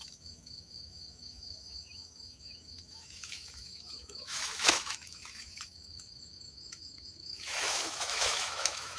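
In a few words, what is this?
rustling grass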